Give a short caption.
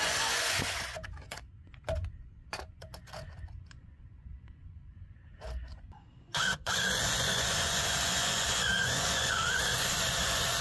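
Alloyman 20 V cordless mini chainsaw cutting through a hard, dense log, its electric motor and chain whining with a pitch that wavers as the load changes.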